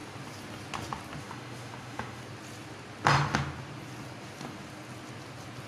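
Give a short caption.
Hands rubbing and kneading salt into a raw leg of meat on a plastic tray: soft wet clicks and slaps of skin on meat.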